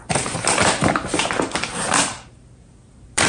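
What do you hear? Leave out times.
Clear plastic bag of oat flour crinkling as it is handled, in two spells of crackly rustling.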